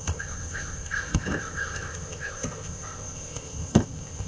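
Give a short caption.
A bird calling in two runs of quick repeated short notes, over a steady high background whine.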